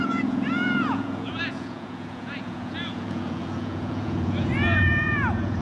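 High-pitched shouts and calls from people at a youth soccer match, several short rising-and-falling cries and one long held call about five seconds in, over a steady low hum.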